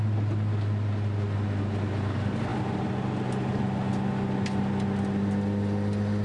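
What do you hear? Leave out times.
Nissan Gazelle's turbocharged CA20DET four-cylinder engine running on track, heard from inside the cabin.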